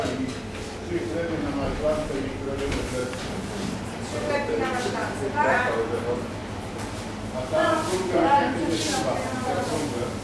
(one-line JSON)
{"title": "Poznan, Jana III Sobieskiego housing estate - long line at the bakery", "date": "2014-04-18 10:45:00", "description": "waiting in a long line at the baker's shop. the place was very busy that day due to Easter. plenty of people getting bread for holidays. shop assistants explaining the different kind of breads to customers and taking orders.", "latitude": "52.46", "longitude": "16.91", "altitude": "102", "timezone": "Europe/Warsaw"}